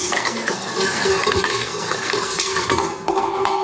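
Wire whisk beating eggs in a stainless steel bowl, its wires scraping and clinking rapidly against the steel as powdered sugar is mixed in.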